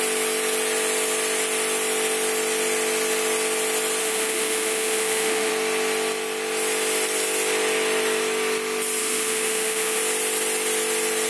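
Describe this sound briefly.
A compressed-air paint spray gun hissing as it lays clearcoat, over a loud, steady mechanical hum from running machinery.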